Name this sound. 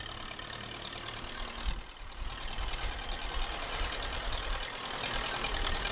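tractor engine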